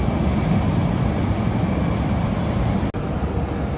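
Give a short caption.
Steady airport apron noise from parked aircraft and ground equipment.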